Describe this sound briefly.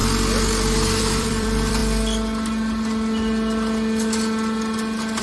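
Hydraulic scrap-metal baler's pump unit running with a steady drone while the ejector ram pushes a compressed bale of scrap aluminum out of the discharge door.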